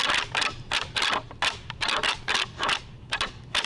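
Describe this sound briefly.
A pair of deer antlers rattled together in four bouts of rapid clacking, the last two longer, with short pauses between. This is antler rattling, a call that mimics two bucks fighting to draw deer in.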